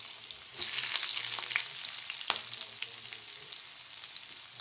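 Chopped shallots, garlic and curry leaves sizzling and crackling in hot oil in a metal kadai, growing louder about a second in.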